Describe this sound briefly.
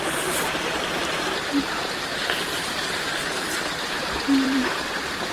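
Steady rush of a stream running over rocks, with a few short, low tones rising above it now and then.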